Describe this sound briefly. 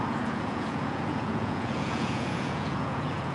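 Steady rushing outdoor background noise of moving river water and wind.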